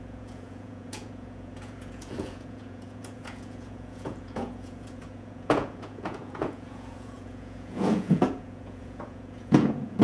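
Scattered clicks and knocks of hard plastic being handled: a filament spool is set back onto a filament dryer, and its clear plastic cover is lowered over it, with a louder cluster of knocks past the middle and more near the end. A steady low hum runs underneath.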